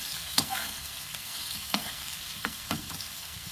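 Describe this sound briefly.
Sliced pumpkin sizzling steadily in oil in a non-stick frying pan while a metal spoon stirs it, clicking and scraping against the pan at irregular moments.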